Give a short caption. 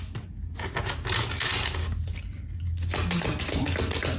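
A deck of tarot cards being shuffled and handled: runs of quick crisp clicks.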